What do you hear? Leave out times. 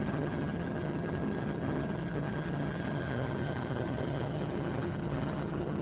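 Ultralight aircraft engine and propeller running at a steady cruise drone, mixed with rushing air in an open cockpit.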